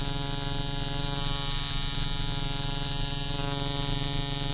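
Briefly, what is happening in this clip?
Coil tattoo machine buzzing steadily as it runs lines into skin.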